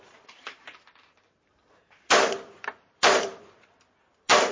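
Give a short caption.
Semi-automatic pistol fired in quick pairs and short strings, about eighteen shots, each sharp report with a short ringing tail.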